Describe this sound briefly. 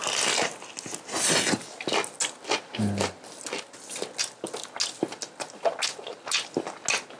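Crisp, close-up crunching of fried chicken coating being bitten and chewed: a dense run of sharp, irregular crackles all through.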